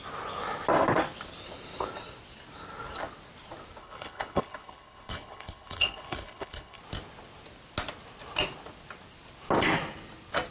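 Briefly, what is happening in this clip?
Hand ratchet and small socket working the exhaust header nuts off the cylinder-head studs: runs of light ratchet clicks and small metal-on-metal clinks, with three louder knocks of tool against metal spread through it.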